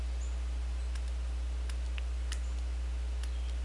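Steady low hum from the recording setup, with faint, irregular clicks of a computer mouse scattered through it.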